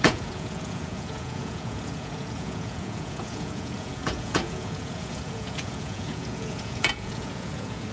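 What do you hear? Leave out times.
Taro and masala curry simmering in a nonstick pan, a steady sizzle and bubble.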